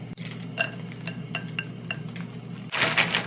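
A run of small, evenly spaced clinks of a spoon and toppings against a ceramic bowl as a thick smoothie bowl is plated, then about a second of rattling hiss as shredded coconut is shaken from a small glass jar over it, over a steady low hum.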